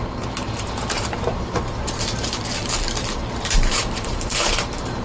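Soft rustling and crinkling of clear plastic wrap being pulled off a trading-card box, with cardboard handling. Two louder crinkles come a little under a second apart near the end.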